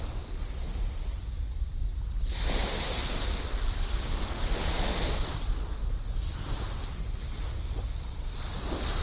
Jinning Township, Kinmen County - sound of the waves
sound of the waves
金門縣 (Kinmen), 福建省, Mainland - Taiwan Border